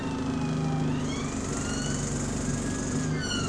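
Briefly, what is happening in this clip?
Bus engine and drivetrain heard from inside the saloon: a moaning whine in several tones that glides down, rises again.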